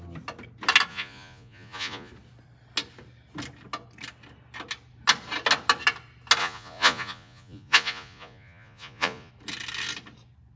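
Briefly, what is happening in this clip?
Hand tools working the radiator's transmission cooler line fittings: a run of irregular metallic clicks and clinks.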